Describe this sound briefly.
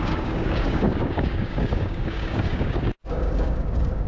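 Truck driving, its engine and road noise heard from inside the cab, in three short edited stretches. The first stretch is a rougher, crackling rumble.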